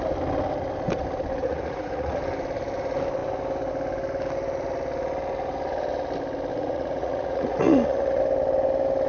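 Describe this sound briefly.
Motorcycle engine running steadily at low road speed, heard from the rider's seat.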